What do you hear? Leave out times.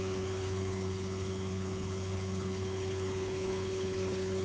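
1977 Johnson 55 hp two-stroke outboard running steadily with the boat under way at speed, holding one even pitch.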